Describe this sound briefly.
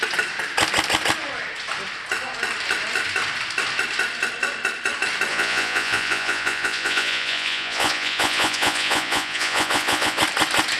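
Electric airsoft guns firing in repeated rapid bursts, with BBs smacking against wooden and plywood barricades. The bursts come on and off.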